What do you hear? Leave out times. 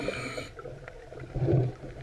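Underwater sound through a GoPro housing.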